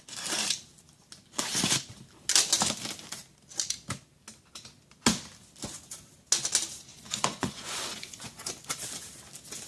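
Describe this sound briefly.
Cardboard box being unpacked: a series of irregular tearing and scraping rustles as the taped lid and flaps are worked open.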